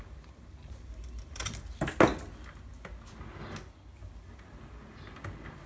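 Hand pruners snipping through a branch of a succulent dwarf jade, one sharp click about two seconds in, followed by a few fainter clicks.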